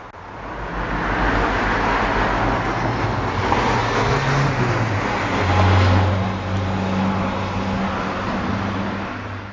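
A motor vehicle going past close by, its engine and tyre noise swelling about half a second in, holding, then easing near the end before cutting off abruptly.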